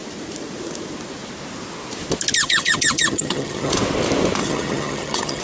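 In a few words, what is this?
songbird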